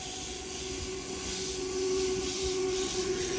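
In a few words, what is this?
freight train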